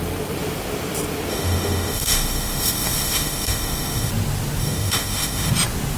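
A small handheld butane torch lighter burns with a faint steady hum, then clicks off sharply about two seconds in. After that come a lighter click and a few soft metallic ticks from tweezers and small metal tubes.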